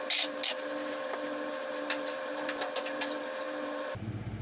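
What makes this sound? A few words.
rivet gun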